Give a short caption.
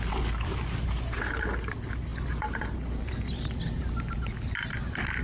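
Several dogs eating from plates.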